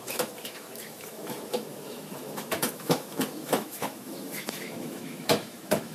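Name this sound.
handling noise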